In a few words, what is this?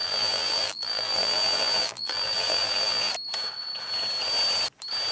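power drill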